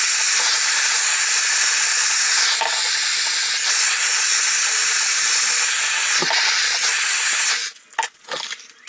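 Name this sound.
gas torch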